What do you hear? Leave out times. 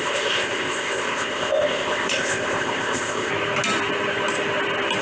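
Steel spoon stirring curd and grated bottle gourd in a stainless steel bowl, clinking against the bowl now and then over a steady background hum.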